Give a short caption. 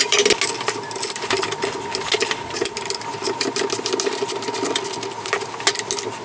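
Ratchet and wrenches clicking and clinking on steel bolts as a home-built tire power hammer is taken apart, in irregular rattling bursts. A faint steady whine sits underneath.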